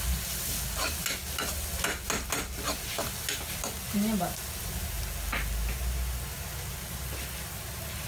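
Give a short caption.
Onion and garlic frying and sizzling in a pan while a spatula stirs them.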